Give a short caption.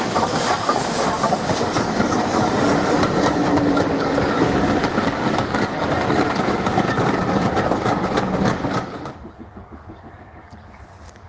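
Southern Railway Schools class 4-4-0 steam locomotive No. 925 'Cheltenham' hauling a train of coaches.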